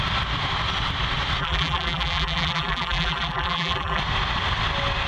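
Express train's passenger coaches passing at speed: a steady, loud rolling noise of wheels on rail.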